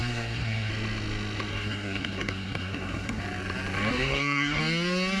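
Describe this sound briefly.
Two-stroke engine of a 95cc-kitted Piaggio Zip racing scooter under hard riding.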